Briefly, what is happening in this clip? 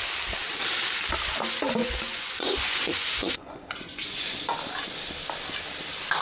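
Minced garlic and chopped chillies frying in hot oil in a wok.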